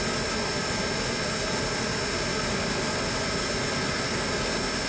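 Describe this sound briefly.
Pennsylvania Railroad B4-class 0-6-0 steam locomotive standing at idle, its escaping steam making a steady hiss with a thin steady whine on top.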